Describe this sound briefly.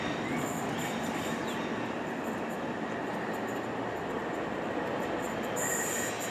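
Rumble of a train of two Class 73/1 locomotives and 4TC coaches running away along the track, slowly fading.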